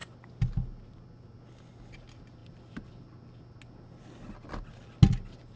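Hand tools and small parts handled on a rubber work mat: scattered light clicks and taps, with a dull knock about half a second in and a louder one near the end.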